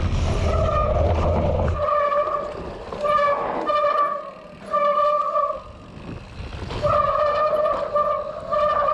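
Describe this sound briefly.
Mountain-bike hydraulic disc brakes squealing in a series of on-off howls as the brakes are pulled and released, with wind and tyre rumble in between.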